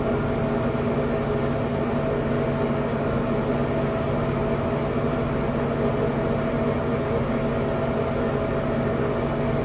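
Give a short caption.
Ceiling light-and-fan combo exhaust fan running, a steady hum over an even whoosh of air with no change.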